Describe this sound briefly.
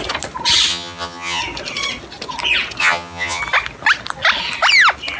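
Rose-ringed parakeets feeding on grain: a steady run of sharp clicks and taps as they crack seeds and peck on concrete.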